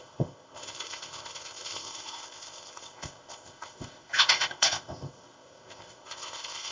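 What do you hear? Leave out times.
A paintbrush rubbing and dabbing on a watercolour palette, with small scattered clicks.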